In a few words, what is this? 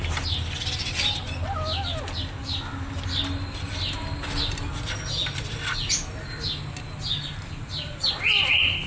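bird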